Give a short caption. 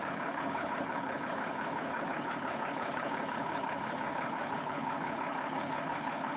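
Heavy diesel engine of a recovery truck running steadily with a double-decker bus in tow.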